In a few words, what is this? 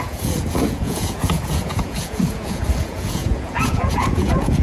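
animal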